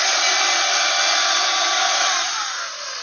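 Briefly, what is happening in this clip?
Chainsaw running at full speed while cutting into a tree trunk.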